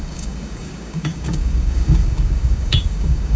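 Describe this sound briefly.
Light clicks and taps of small metal parts as the armature and brushes of a Holley electric fuel pump motor are handled and fitted back together, a handful of sharp ticks spread over a steady low rumble.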